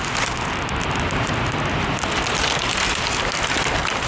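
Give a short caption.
Small twig fire just catching, crackling with many sharp pops, while bundles of dry twigs rustle and snap as they are piled on top of it.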